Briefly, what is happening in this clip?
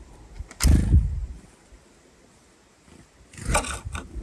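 A Japanese tit at a plastic bowl of sunflower seeds: scattered sharp clicks and light rattles of seeds and shells being picked over, and claws on the rim. There are a few louder bursts of rustling and knocking.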